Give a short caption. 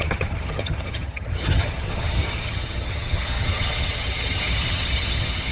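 Wind buffeting the microphone of a head-mounted action camera, over the steady hiss of water spraying off a wakeboard as it is towed across a lake.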